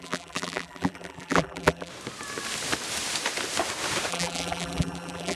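A large, lightning-rotted tree's hinge wood cracking in a string of sharp snaps as the trunk starts to go over, then a rising rush of branches and leaves sweeping through the air as it falls.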